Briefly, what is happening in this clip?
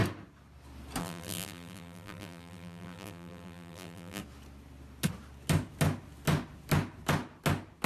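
Soft-faced mallet striking a wooden cabinet panel to knock a joint home.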